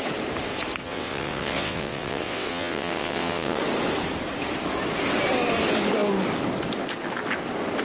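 Sea waves breaking and washing over the boulders of a rock jetty, a steady rushing surf, with wind buffeting the microphone.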